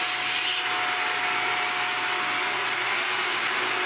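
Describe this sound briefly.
Corded 600-watt handheld stick vacuum cleaner running steadily: an even rush of air with a constant whine from its electric motor.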